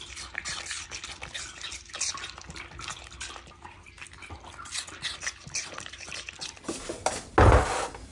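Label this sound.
knife chopping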